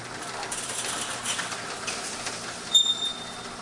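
Roll-up garage door being raised, with a steady rattling rumble. About three seconds in, a sharp high squeal rings out for under a second.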